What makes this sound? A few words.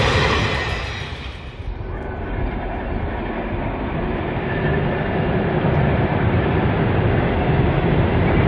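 diesel locomotive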